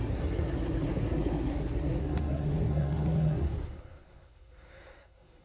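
Ram 1500's V8 engine idling steadily, then shut off about three and a half seconds in, after which only a low background is left. A single sharp click is heard a little before the shut-off.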